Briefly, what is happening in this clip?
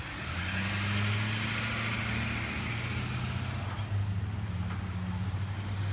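Pickup trucks towing loaded trailers driving slowly past, with engines running and tyres on pavement.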